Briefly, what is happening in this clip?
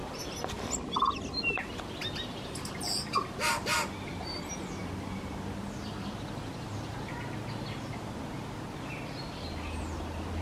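Tui singing.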